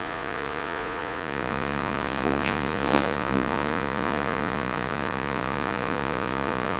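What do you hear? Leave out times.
Komatsu 835 forwarder's diesel engine running steadily while the hydraulic crane works a load of logs.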